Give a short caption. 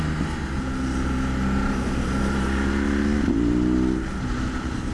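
Motorcycle engine heard from the rider's seat while riding. Its pitch climbs and drops with the throttle.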